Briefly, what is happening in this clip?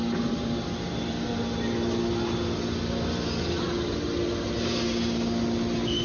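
Hydraulic scrap metal baler's electric motors and hydraulic pump running, a steady machine hum with two steady tones that drop out briefly a few times.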